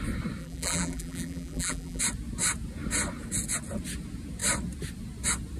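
Black Sharpie fine-point marker drawing on paper: a faint series of short, quick strokes as short stripes are inked one after another, starting about half a second in.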